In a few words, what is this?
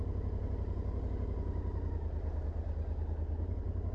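motorcycle engine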